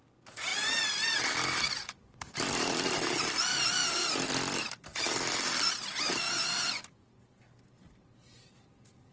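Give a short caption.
A few squirts of a trigger spray bottle.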